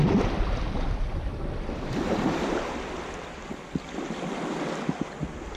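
Small lake waves washing up on a sand-and-pebble shore, a noisy wash that swells and fades every few seconds.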